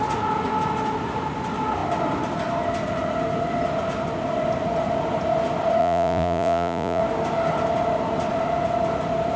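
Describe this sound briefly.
Light rail car running along the track, heard from inside the car.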